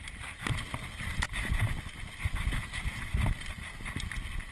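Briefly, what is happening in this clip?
Mountain bike descending a dirt forest trail at speed: rumble of tyres and wind on the camera's microphone, with frequent sharp knocks and rattles as the bike hits roots and bumps.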